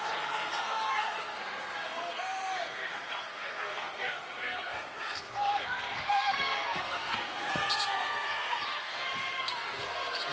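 A basketball being dribbled on a hardwood court, a run of sharp bounces, with sneakers squeaking on the floor and voices in the arena around it.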